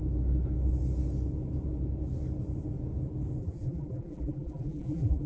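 Idling truck engine heard inside the cab: a steady low rumble with a faint even hum over it.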